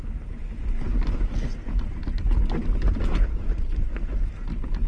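Rurok Cordillera mountain bike riding down a rough dirt trail: a steady low rumble of wind and vibration on the camera's microphone, with irregular clattering and rattling as the tyres and bike go over the bumps.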